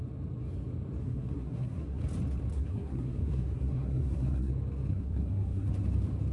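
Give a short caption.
Rear-mounted Scania DC13 inline-six diesel of a Scania K400 coach pulling under way, heard from inside the coach as a deep, steady drone.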